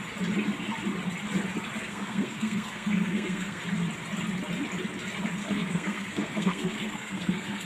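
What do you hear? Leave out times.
Aquarium water running and bubbling, the filter or air line churning the tank's surface, with a low hum that swells and fades unevenly.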